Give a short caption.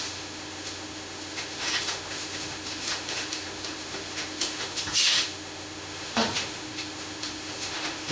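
Ferret scratching and pawing at the edge of a door, its claws scraping and clicking on the wood and tile floor in irregular bursts.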